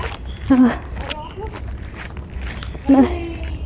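Women talking in Tagalog as they walk, with a loud spoken word about a second in and again near the end, and soft footsteps on a concrete path between the words.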